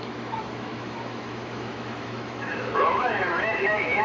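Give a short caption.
Galaxy Saturn base radio's speaker giving a steady hiss of receiver static, broken by two stretches of voices coming in over the air.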